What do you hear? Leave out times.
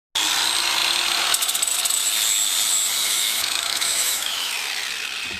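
A high-speed handheld power tool running with a steady high whine in two long stretches.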